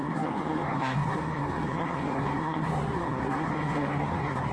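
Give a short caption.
Scania truck engine idling steadily through an open exhaust pipe, loud and even.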